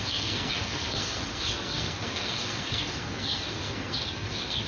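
Small birds chirping, short high chirps repeating about three times a second, over a steady low rumble of background noise.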